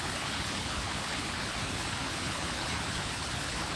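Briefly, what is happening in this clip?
Water pouring over a weir: a steady, even rush of falling water that does not change.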